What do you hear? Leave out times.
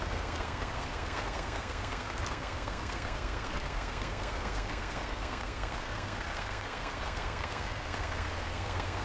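Steady rain: a constant hiss with a low rumble underneath and scattered sharp drop ticks.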